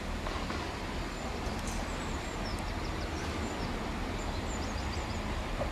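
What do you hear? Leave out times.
Steady low rumble of a train at a railway station, with no clear change in the noise.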